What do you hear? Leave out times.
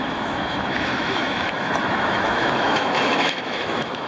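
Road traffic on a wet road: a steady hiss of tyres on the wet surface that swells and fades as vehicles go by.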